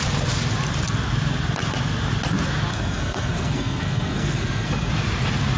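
Steady low background hum with a handful of sharp clicks, about four of them between one and a half and three and a half seconds in.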